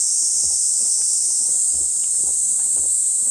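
A steady, high-pitched chorus of insects shrilling in the trees.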